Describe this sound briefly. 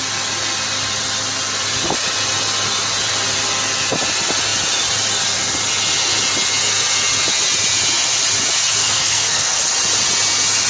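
Crankshaft grinding machine running steadily, a constant mechanical hum and hiss.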